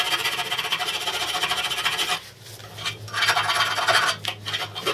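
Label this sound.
file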